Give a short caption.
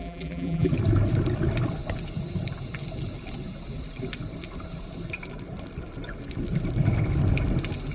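Scuba diver's breathing heard underwater.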